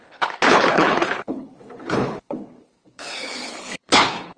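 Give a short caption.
A series of sharp knocks and thuds.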